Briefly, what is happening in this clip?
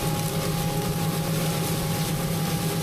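Tractor engine running steadily under load while pulling an in-line ripper, a low drone with a thin steady whine above it.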